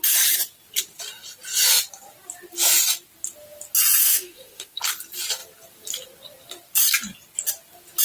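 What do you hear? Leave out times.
Close-miked eating of chow mein noodles: wet chewing and slurping in many short, separate bursts.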